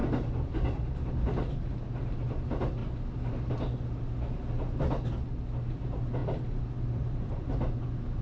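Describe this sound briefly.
Interior running noise of a JR Kyushu 783-series limited express electric train at speed: a steady low hum with irregular clicks of the wheels over rail joints.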